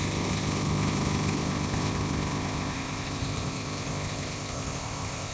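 Engine running steadily under load to drive a truck-mounted hydraulic knuckle-boom grapple crane as it lifts a log, with a rough, fast pulsing.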